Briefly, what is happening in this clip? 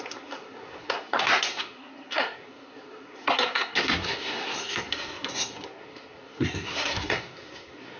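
Scattered sharp clicks and metallic clinks of hand tools and mounting clips working against a stainless steel sink set in a wooden countertop.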